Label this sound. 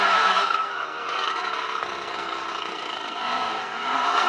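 dirt bike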